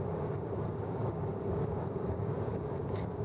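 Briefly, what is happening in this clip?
Steady cabin noise of an Embraer E-170 regional jet in flight: the even rush of engines and airflow, with a constant hum.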